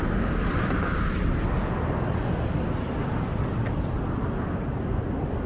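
Steady low rumble of vehicle noise, dipping slightly in the middle.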